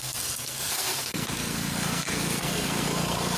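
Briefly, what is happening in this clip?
Wood fire crackling under a wok in scattered sharp pops.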